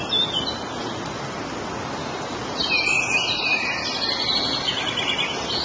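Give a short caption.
Several songbirds singing and chirping at once over a steady rushing background.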